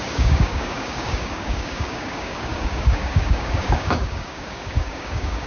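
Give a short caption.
Homemade thermal fogging machine running, a steady loud hiss-like noise as it spews insecticide smoke, with irregular low thumps on the microphone.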